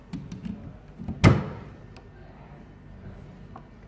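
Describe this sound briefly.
Handling noises: a few knocks and clicks of plastic alarm parts being moved about on a tabletop.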